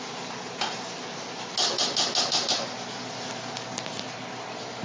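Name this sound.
aquarium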